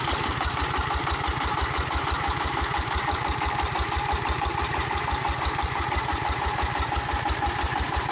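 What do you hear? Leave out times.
Single-cylinder diesel engine of a two-axle công nông farm vehicle running steadily with an even chugging beat as the vehicle crawls through deep mud.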